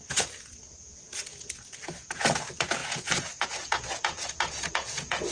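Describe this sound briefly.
A cat rummaging in a plastic tub with its head inside.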